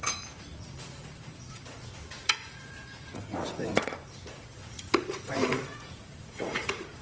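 A few sharp metallic clinks of loose steel motorcycle parts and tools being handled, two of them ringing briefly, about one second and two and a half seconds in, with another near the end.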